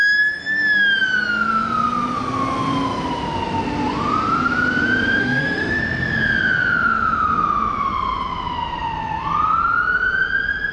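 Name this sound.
fire engine siren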